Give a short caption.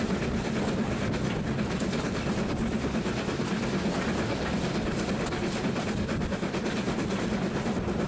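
BR Standard Class 4MT 2-6-0 steam locomotive 76084 working hard, its exhaust beating steadily, heard from an open carriage window over the clatter of the carriages on the rails.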